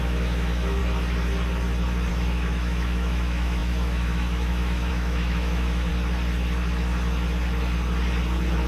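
A steady low hum with an even hiss and a few faint held tones, unchanging throughout.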